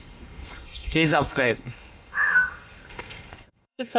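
Crow cawing: two loud harsh caws a little over a second in, then a fainter third caw.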